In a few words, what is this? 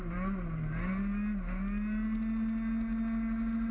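scooter engine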